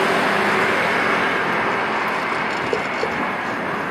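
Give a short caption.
Road traffic.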